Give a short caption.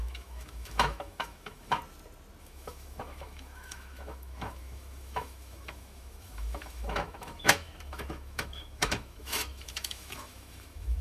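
Irregular clicks and taps of the halogen oven lid's plastic casing being handled and pressed into place.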